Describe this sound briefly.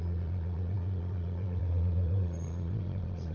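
Modified exhaust of a V6 Chrysler 300 running with a steady low drone as the car rolls away at low speed.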